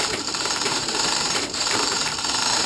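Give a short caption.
Handheld power tool running almost continuously with a loud, rapid mechanical chatter, used on the boat's engine during its removal.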